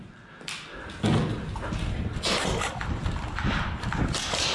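Footsteps on a concrete corridor floor, with gear rustling. They pick up about a second in and come faster and busier toward the end.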